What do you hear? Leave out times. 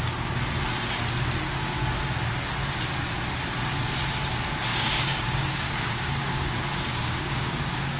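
Probat GG150 coffee roaster running with a steady low hum of its fans and motors.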